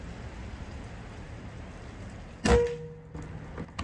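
A single shot from a Seneca Eagle Claw lever-action PCP air rifle: a sharp crack about two and a half seconds in with a brief ring after it, followed by a few quick clicks near the end.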